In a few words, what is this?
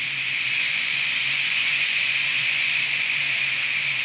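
helium can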